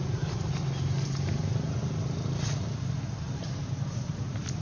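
Steady low engine rumble running throughout, with a few faint clicks and ticks over it.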